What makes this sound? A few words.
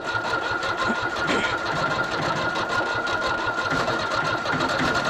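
diesel engine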